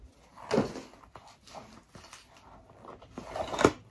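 Paper packing stuffing rustling as it is pulled out of a leather bag: a few short rustles and scrapes, the longest and loudest near the end.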